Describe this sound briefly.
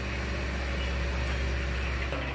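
Fishing trawler's engines and deck machinery running with a steady low drone, with a few light knocks on the deck.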